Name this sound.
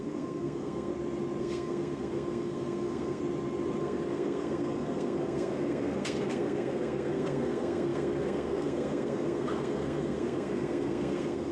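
forge burner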